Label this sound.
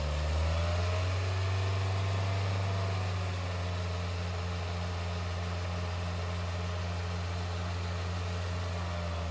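car engine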